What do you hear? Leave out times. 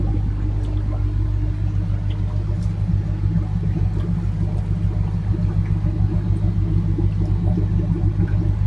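Water sloshing and trickling in a tub of live fish as a hand grabs and lifts a fish, over a steady low machine hum.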